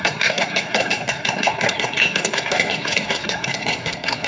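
Eggs being beaten by hand in a stainless steel mixing bowl: the utensil clicks against the metal bowl in a fast, even rhythm of strokes.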